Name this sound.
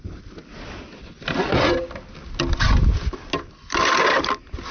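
fish handling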